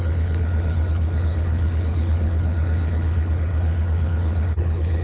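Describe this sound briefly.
Metrolink EMD F125 diesel locomotive running loudly as it pulls in and stands at the platform.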